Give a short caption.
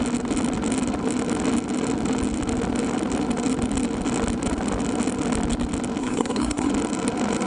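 Steady, loud drone of travel along a road: a constant hum with no breaks or changes.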